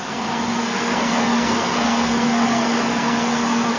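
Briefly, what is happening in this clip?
Steady hum and hiss of a Shinkansen 700 series bullet train at a station platform.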